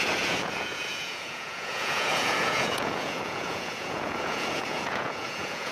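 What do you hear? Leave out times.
Freight train of hopper wagons passing close by behind its locomotive, with a steady loud rolling rumble, wheel clatter and squealing from the wheels.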